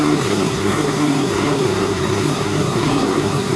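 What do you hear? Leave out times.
Large hammer mill wood crusher running continuously, crushing shredded fresh high-moisture wood into sawdust, with a steady hum.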